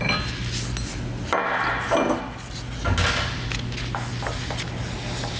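Clinks, knocks and scrapes of steel parts being handled on a rock-drill accumulator fixture, as the removal tool's nuts and hold-down ring come off and are set down on a steel bench. The clatter is densest around one and a half seconds in, and a steady low workshop hum runs beneath it.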